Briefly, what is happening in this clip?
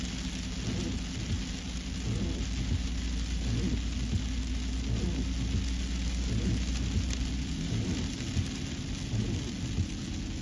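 Road and engine noise heard inside a moving car: a steady low rumble and hiss with a faint drone and many short knocks.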